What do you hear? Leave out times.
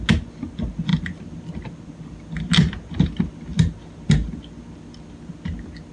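Irregular plastic clicks and knocks from the head and phone mount of a Hemmotop 54-inch phone tripod being handled and adjusted.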